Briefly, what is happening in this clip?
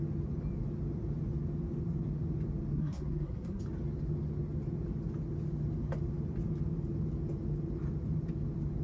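Steady low rumble and hum inside the cabin of an Airbus A330-900 taxiing, its Rolls-Royce Trent 7000 engines at idle.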